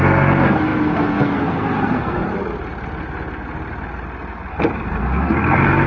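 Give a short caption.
Massey Ferguson 260 Turbo tractor's three-cylinder diesel engine running under load while its rear blade pushes soil.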